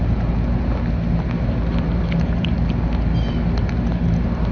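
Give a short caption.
Kittens licking and chewing a piece of raw turkey giblet, a run of small, irregular wet clicks from tongues and teeth on the meat.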